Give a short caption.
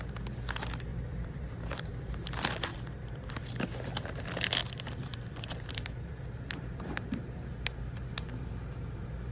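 Plastic packaging crinkling.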